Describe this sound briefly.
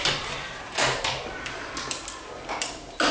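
A classroom door being handled: a few light knocks and clicks.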